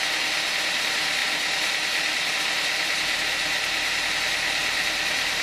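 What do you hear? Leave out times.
Band sawmill running steadily with the blade turning idle, not yet cutting, as a teak log is set on the carriage.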